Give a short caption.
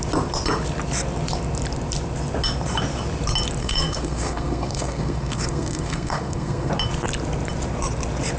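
Forks clinking and scraping against ceramic salad bowls as salad is tossed in its dressing and eaten: scattered short clicks, with a few brief ringing chinks.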